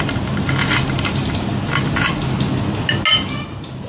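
A table knife cutting through a crisp deep-fried potato cutlet on a ceramic plate: scattered sharp clicks and scrapes against the crust and plate. About three seconds in comes one loud, ringing clink of the knife on the plate.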